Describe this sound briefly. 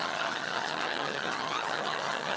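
Studio audience laughing: a dense, steady mass of many people's laughter that starts suddenly and does not let up.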